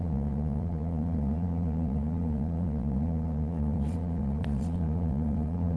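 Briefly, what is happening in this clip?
Car engine idling: a steady low hum with an even set of low tones that holds without change.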